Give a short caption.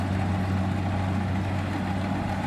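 Kubota DC70 rice combine harvester's diesel engine running steadily under load while the machine cuts rice in deep mud.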